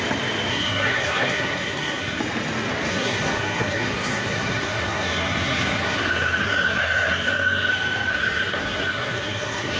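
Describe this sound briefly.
Steady rumble of a busy street with several long, high-pitched squealing tones over it.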